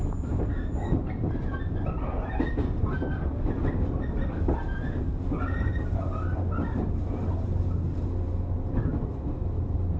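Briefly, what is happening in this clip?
JR 115 series 1000 electric train standing at the platform before departure: a steady low hum from its onboard equipment.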